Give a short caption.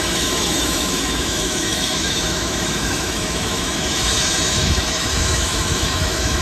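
BR Standard Class 7 Pacific No. 70000 Britannia standing and easing slowly forward, with a steady hiss of escaping steam.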